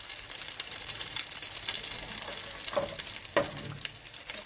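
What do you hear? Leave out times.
A rice-and-egg patty frying in hot oil in a terracotta cazuela: a steady sizzle, with sharp pops scattered through it as the rice spits.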